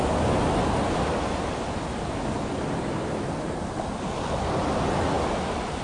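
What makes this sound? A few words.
ocean waves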